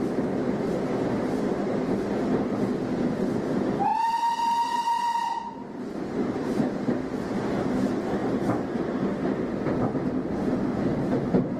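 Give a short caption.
Southern Railway U class steam locomotive running, heard from its tender: a steady rumble of the train with regular rail-joint clicks.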